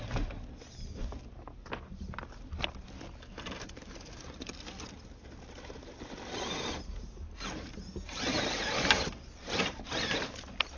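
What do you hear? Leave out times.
A Yikong YK4083 1/8 RC crawler driving over loose beach pebbles: stones clicking and crunching under the tyres, with the whirr of its geared drivetrain.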